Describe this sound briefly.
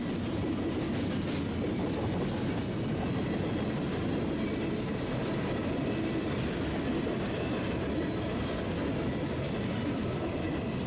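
Double-stack intermodal freight cars rolling past at speed: a steady rumble of steel wheels on rail.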